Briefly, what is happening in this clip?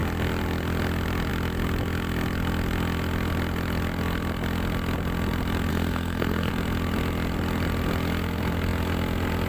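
Steady vehicle engine and road hum heard from on board, an unchanging low drone with no rise or fall in pitch.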